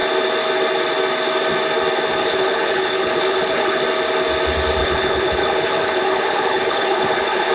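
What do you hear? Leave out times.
Pratt & Whitney metal lathe running with its chuck spinning bar stock, a steady whine of motor and gearing.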